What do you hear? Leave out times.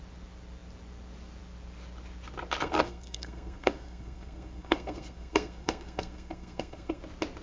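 Hand screwdriver driving a small wing screw into a plastic receiver.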